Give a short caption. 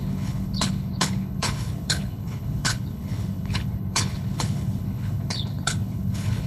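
Grass being cut by hand.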